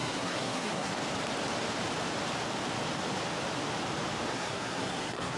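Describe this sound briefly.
Steady, even hiss of background noise.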